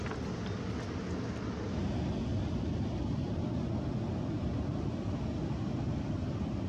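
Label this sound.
river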